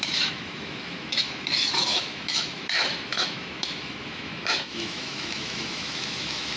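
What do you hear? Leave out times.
A spatula scraping and knocking against a wok as pork pieces with soy sauce are stir-fried, over a frying sizzle.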